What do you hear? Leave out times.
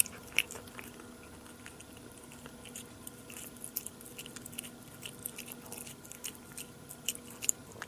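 A cat chewing and smacking on soft chunks of food from a bowl.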